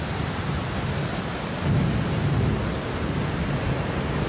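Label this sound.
thunderstorm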